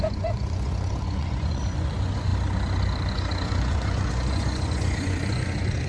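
Diesel engine of a red Case IH International tractor running steadily as it drives past close by, a low drone, with car traffic passing as well.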